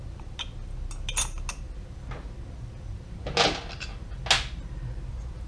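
Light metallic clicks and clinks as the steel parts of a motorcycle slipper clutch are handled and seated by hand, with two short, louder scraping noises about three and a half and four and a half seconds in as tools are picked up.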